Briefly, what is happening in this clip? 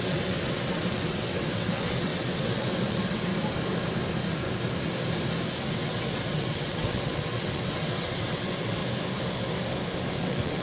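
Steady whooshing hum of jet airliner engines idling on the apron.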